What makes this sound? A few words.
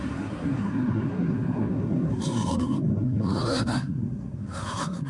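gasp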